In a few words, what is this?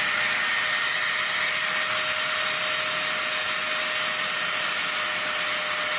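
drill press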